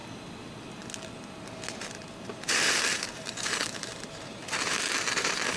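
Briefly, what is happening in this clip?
Skewered gar fillets sizzling and crackling on the mesh grate over a portable gas burner's flame, in two spells.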